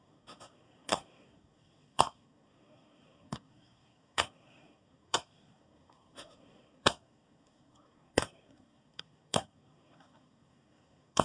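Homemade white glue-and-lotion slime pressed and poked with fingers, giving sharp popping clicks as air pockets burst, about a dozen irregular pops at roughly one a second.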